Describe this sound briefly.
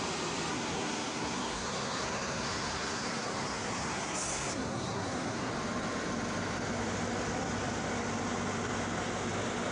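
Heavy-haul Volvo tractor units' diesel engines running steadily as they pull a multi-axle trailer past.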